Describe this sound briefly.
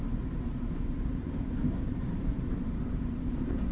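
Taiwan Railway DRC1000-series diesel railcar running at about 34 km/h: a steady low rumble of engine and wheels on the rails, with a few sharp clicks from the track.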